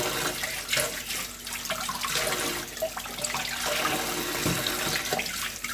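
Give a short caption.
Kitchen tap running into a stainless-steel sink as scallions are rinsed by hand, with the water splashing.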